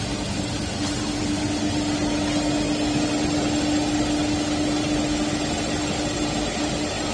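Shrink sleeve label seaming machine running at a steady speed: a constant mechanical hum with a steady low tone running through it.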